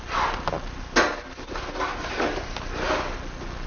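A metal tin box knocked and clattered about on a high-chair tray, a few scattered knocks with one sharp loud knock about a second in.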